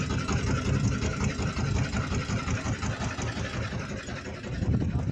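Fishing boat's engine running steadily, a dense low rumble.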